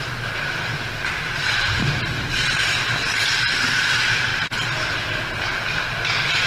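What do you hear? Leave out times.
Ice hockey skates scraping and hissing on rink ice, over a steady low hum.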